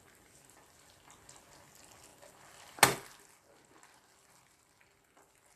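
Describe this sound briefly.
A silicone spatula stirring a creamy mushroom sauce in a non-stick frying pan: soft stirring and scraping.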